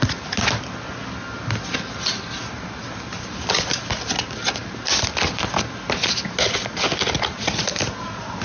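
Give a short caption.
Trading cards and plastic card holders being handled.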